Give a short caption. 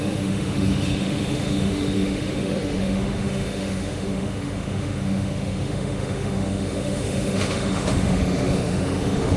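A Ford F-550 Super Duty truck's engine idling steadily.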